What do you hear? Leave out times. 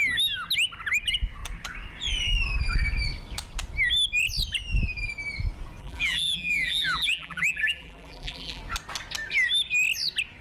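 White-rumped shama (murai batu) giving aggressive fighting calls: rapid harsh rattling clicks (kretekan) mixed with sharp whistled notes and high downward-sweeping whistles, loud and almost without a break.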